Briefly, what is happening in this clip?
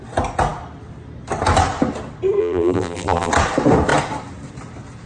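2-inch horizontal blind's headrail and slats clattering as the blind is handled and pulled out of its mounting brackets.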